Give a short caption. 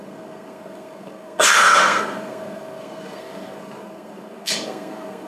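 Three sharp, forceful exhalations by a man straining while posing.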